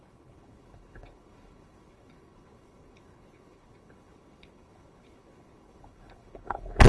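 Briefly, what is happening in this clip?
Underwater, faint hiss and small clicks.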